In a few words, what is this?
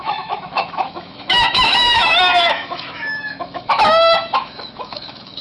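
rooster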